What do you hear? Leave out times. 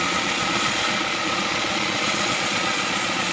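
Sawmill band saw cutting through a large, very hard acacia log, its blade hissing through the wood over the steady hum of the machine.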